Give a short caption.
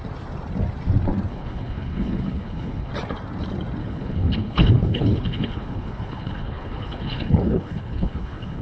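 Bicycle riding noise picked up by a bike-mounted action camera: a continuous low rumble with uneven swells and occasional sharp knocks and rattles.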